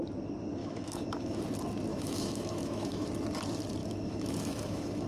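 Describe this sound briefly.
A steady low motor hum, with several sharp clicks and knocks scattered over it.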